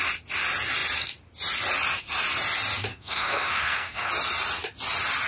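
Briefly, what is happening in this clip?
Aerosol spray-paint can hissing in on-off bursts as blue paint goes onto the lamp shade.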